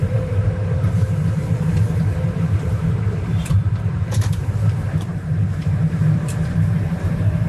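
Tractor engine running steadily at low revs as the tractor and its loaded manure dump trailer are manoeuvred straight, heard from inside the cab, with a few light clicks and knocks partway through.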